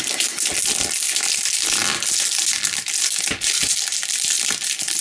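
Foil trading-card booster pack crinkling and crackling as it is handled in the hands.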